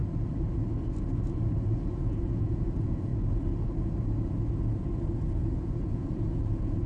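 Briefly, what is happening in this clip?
Steady low rumble of a jet airliner in flight, heard from inside the passenger cabin, with a few faint ticks.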